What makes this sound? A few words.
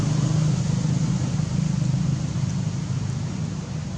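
engine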